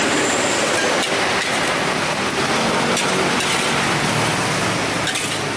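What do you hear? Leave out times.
Metal spatula scraping and clinking against an aluminium wok as capcay is stir-fried, over a steady rushing noise.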